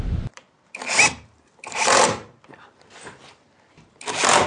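Wooden shims being worked in between the French door's jamb and the wall framing: four scraping strokes of wood rubbing on wood, each about half a second long.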